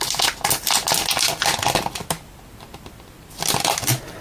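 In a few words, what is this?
plastic bag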